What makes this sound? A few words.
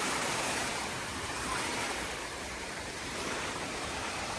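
sea waves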